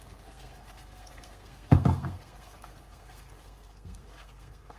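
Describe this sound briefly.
Mutton curry sizzling in a pan as a ground herb paste is poured in and stirred with a silicone spatula; the sizzle fades gradually.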